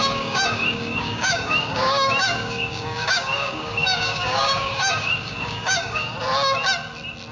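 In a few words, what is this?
goose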